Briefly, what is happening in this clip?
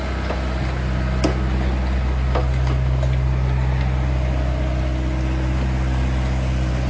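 Daewoo Solar 55-V Plus mini excavator's diesel engine running steadily as the machine turns on its steel tracks, with a few sharp clanks.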